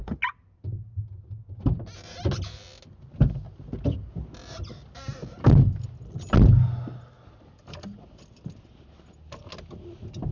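People getting into a car: clicks and rustling as the doors open and they sit down, then two loud car-door slams close together about five and a half and six and a half seconds in.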